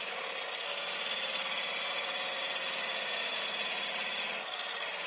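Thin parting tool cutting into the base of a mesquite vessel spinning on a wood lathe: a steady scraping hiss over the running lathe.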